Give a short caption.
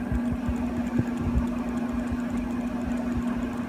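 A steady low hum with faint, irregular low thumps and rumble underneath.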